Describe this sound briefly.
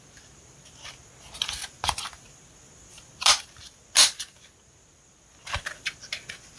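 Scattered clicks and brief scrapes of a fixed-blade knife being handled with its Kydex sheath: the blade slides against the stiff plastic and snaps home with a click.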